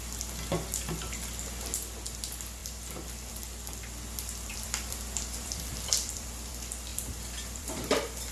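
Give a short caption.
Plantain slices shallow-frying in hot oil: a steady sizzle with many small crackles and pops.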